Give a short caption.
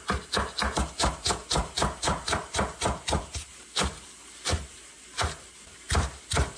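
Chef's knife slicing rolled perilla leaves on a wooden cutting board.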